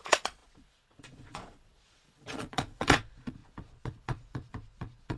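Plastic Stampin' Up ink pad cases clacking and knocking together as one is pulled from a stack and handled: a quick cluster of knocks about halfway through, then a string of separate clicks.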